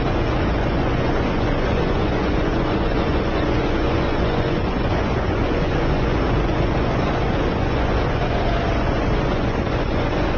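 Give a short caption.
9 hp kart engine heard from the driver's seat under a loud constant rush, its pitch repeatedly climbing and dropping as the kart speeds up on the straights and slows for the corners.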